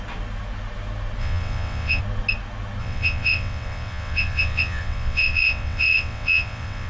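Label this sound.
power supply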